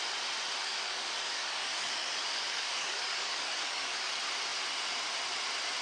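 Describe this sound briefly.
Steady flight-deck noise of a Boeing 737-800 in descent: an even rush of air over the cockpit.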